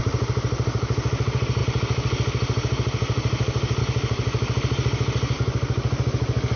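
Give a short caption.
A steady low rumble of a waterfall pouring into its plunge pool.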